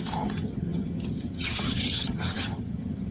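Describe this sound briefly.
Pages of a photobook being turned by hand: several short papery swishes and rustles, faint.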